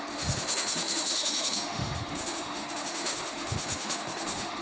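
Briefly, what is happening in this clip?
Emery sheet rubbing rust off the steel rotor and shaft of a wall fan motor.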